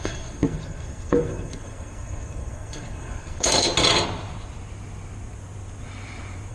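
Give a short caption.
Steel hand tools handled on a wooden workbench: a few light taps.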